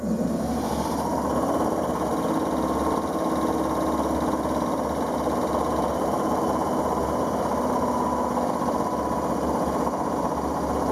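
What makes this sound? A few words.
air compressor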